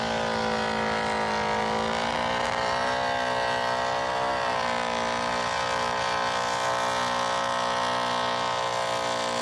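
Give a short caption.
Oliver 1950 tractor's Detroit Diesel 4-53 two-stroke diesel running flat out under heavy load as it drags a tractor-pull sled.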